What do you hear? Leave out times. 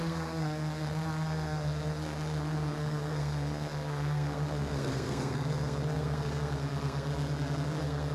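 Six LD-Power MT3110 780 KV brushless motors spinning 10x4.5 propellers on an F550 hexacopter in flight, heard from the camera on the airframe.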